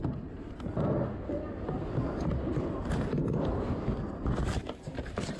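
Low rumbling background noise with scattered sharp knocks and clicks and indistinct voices.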